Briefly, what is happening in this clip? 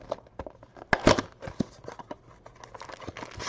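Clear plastic shrink-wrap crinkling and tearing as it is pulled off a cardboard box of trading cards, with the box and its packs handled. A few sharp knocks stand out.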